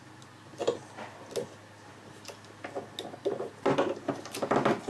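A metal loom hook clicking against clear plastic loom pegs as rubber loom bands are hooked and stretched; scattered light clicks and taps, coming closer together near the end.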